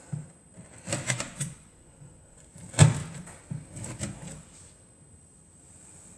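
Kitchen knife pressed down through a slab of almond brittle on parchment paper over a wooden board: scattered crackling clicks in short clusters, the loudest a sharp knock about three seconds in.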